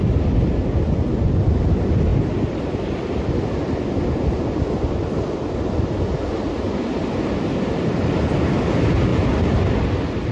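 Ocean surf on a sandy beach: a continuous rush of breaking waves and foam washing up the sand. It swells louder about nine seconds in, then eases off.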